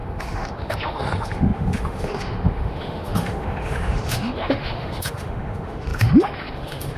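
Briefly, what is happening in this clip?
Wooden Greenland paddle blades dipping into the sea with each kayak stroke: repeated irregular splashes and drips, with water gurgling along the hull.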